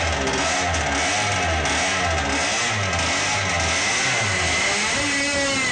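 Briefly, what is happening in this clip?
High-revving two-stroke engine running under dyno brake load.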